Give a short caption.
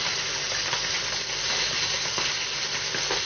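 Small flour-dusted tugun (a Siberian whitefish) sizzling in hot oil in a frying pan, a steady hiss of frying.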